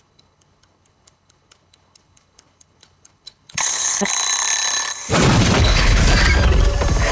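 Mechanical kitchen timer ticking about four times a second and growing louder, then its bell ringing loudly and without a break. A loud low rumble joins under the ringing for the last couple of seconds.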